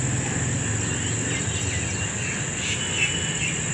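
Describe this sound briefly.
Insects, likely crickets, trilling in one steady, high-pitched continuous tone.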